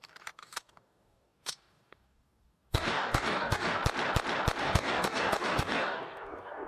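A Browning .22 semi-automatic pistol gives a few small metallic clicks as it is handled and readied. A fast, even string of about a dozen shots of Remington Thunderbolt .22 LR follows, roughly four a second, and the echo fades after the last shot.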